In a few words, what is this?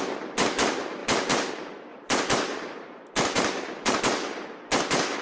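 rifle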